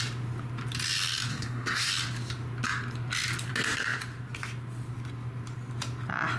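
Tape runner laying adhesive along a cardstock strip: three short rasping zips in the first two seconds. Then a few light clicks and taps as it is put down and the strip handled, and a brief paper rustle near the end.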